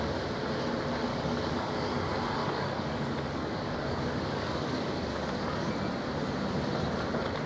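Twin diesel engines of a Severn-class lifeboat running slowly, a steady low drone mixed with the rush of water washing along the hull.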